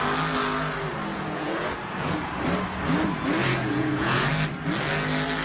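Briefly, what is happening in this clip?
A monster truck's engine revving hard, its pitch climbing and dropping again and again as the truck drives and turns on the dirt arena floor.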